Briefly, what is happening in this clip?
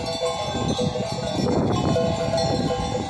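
Bells on a grazing flock of sheep clinking and ringing steadily.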